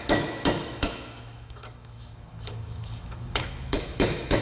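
Hammer striking a cold chisel driven into a rusted, split sleeve on a strut shaft, spreading it to free the seized sleeve. Three quick strikes, a pause of about two seconds, then four more.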